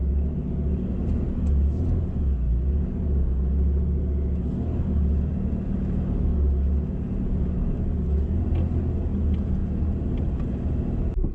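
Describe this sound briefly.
Ford Ranger heard from inside the cab, its engine running at low revs with a steady low rumble as it crawls over a rough track.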